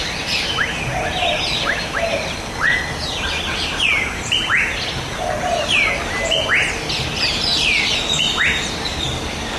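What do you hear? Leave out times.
Many birds calling at once in a tropical rainforest: a dense chorus of short, quick-sweeping whistles and chirps.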